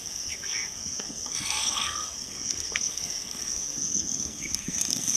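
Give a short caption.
Steady, high-pitched chirring of insects.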